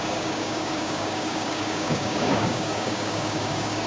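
Steady low hiss with a faint hum and no distinct events, swelling slightly about two seconds in.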